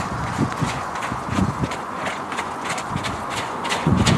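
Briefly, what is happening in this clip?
Hoofbeats of a horse cantering on a wet sand arena: a rhythmic run of dull thuds with sharp clicks.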